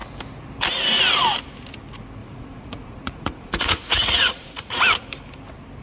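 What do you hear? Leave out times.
Cordless battery ratchet running in three short bursts, the first the longest, each with a whine that falls in pitch as it spins out the E-Torx bolts of the lower timing-belt cover. Light metallic clicks of the socket and bolts fall between the bursts.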